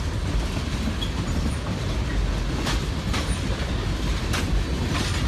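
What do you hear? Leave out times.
Freight train cars rolling past close by: a steady low rumble of steel wheels on the rails.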